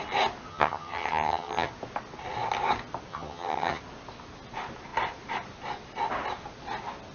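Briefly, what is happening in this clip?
A hand tool scraping and rubbing over leather on a saddle in irregular short strokes, the leather being worked and smoothed down by hand.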